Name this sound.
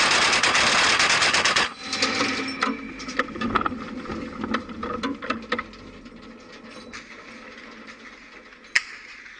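autocannon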